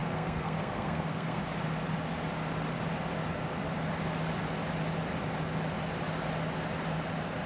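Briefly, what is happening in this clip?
John Deere T670i combine harvester cutting and threshing winter barley.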